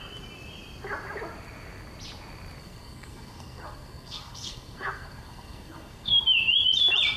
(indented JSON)
{
  "title": "魚池鄉五城村三角崙, Taiwan - Bird and Frogs",
  "date": "2016-04-20 06:23:00",
  "description": "Bird sounds, Frogs chirping, Firefly habitat area\nZoom H2n MS+XY",
  "latitude": "23.93",
  "longitude": "120.90",
  "altitude": "764",
  "timezone": "Asia/Taipei"
}